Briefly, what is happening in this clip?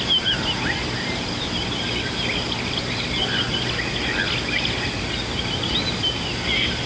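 Many small birds chirping and twittering without pause, a dense chorus of short high calls over a steady faint background hiss.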